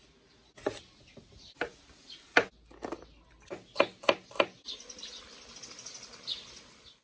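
Seven sharp knocks at uneven intervals, then a faint steady hiss with a few faint chirps that cuts off abruptly near the end.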